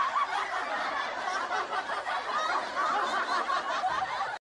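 Canned laugh track: many people chuckling and giggling together in a dense, steady mass that cuts off abruptly near the end.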